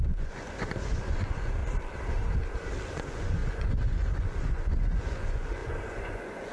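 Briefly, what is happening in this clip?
Wind buffeting a body-worn camera's microphone in gusts.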